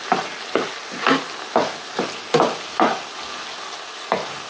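Wooden spatula stirring a thick potato-and-aubergine mash in a deep pan, knocking and scraping against the pan about twice a second, with a soft sizzle from the low flame underneath.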